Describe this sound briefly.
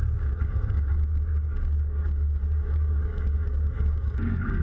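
1982 GMC 3500 crew cab pickup driving at road speed, its engine running steadily under light load with road noise. Heard from outside the truck.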